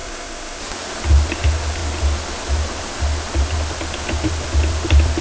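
Computer keyboard typing: an irregular run of keystrokes starting about a second in.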